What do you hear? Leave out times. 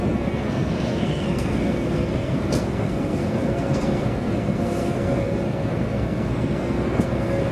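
Interior running noise of a CAF Class 331 electric multiple unit at speed: a steady rumble of wheels on track, with a steady hum throughout.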